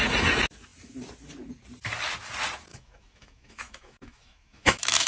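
A loud stretch of noise cuts off under a second in; then faint handling sounds of a plastic computer keyboard being lifted and turned over on a wooden desk, with a sharp knock and a short rustling rattle near the end.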